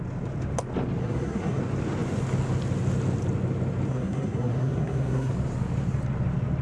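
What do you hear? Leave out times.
Fishing boat's engine running steadily under a rush of wind and sea noise.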